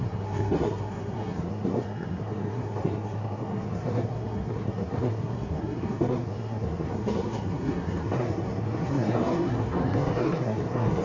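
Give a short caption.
Onboard running sound of a JR East E129 series electric multiple unit: a steady rumble of wheels on rail with a faint steady whine.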